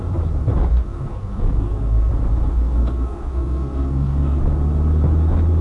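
Car driving, with a steady low rumble of engine and road noise.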